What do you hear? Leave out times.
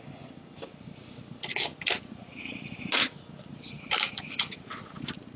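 Clear plastic frisket film crinkling as it is handled and pressed against a charcoal drawing to lift charcoal.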